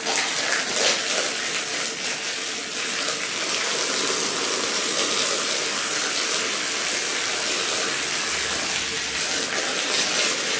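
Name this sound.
water spray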